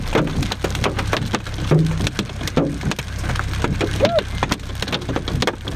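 Large hailstones hitting a vehicle's roof and body in a dense, irregular clatter of sharp knocks and cracks, over a steady low rumble.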